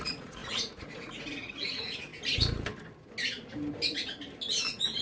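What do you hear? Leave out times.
Zebra finches bathing in shallow water dishes: wings fluttering and splashing in the water, with short chirping calls throughout.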